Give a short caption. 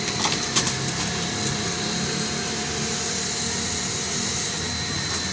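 Steady mechanical rumble with a constant hum, like a running motor or traffic.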